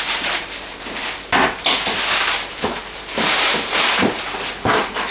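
Thin stream of water from a kitchen tap trickling into a sink, with one sharp loud knock about one and a half seconds in and a few softer clicks after it.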